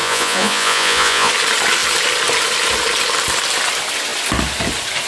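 Raw chicken thigh pieces frying in hot oil in a black pan: a steady, dense sizzle with fine crackles as the meat is seared for plov.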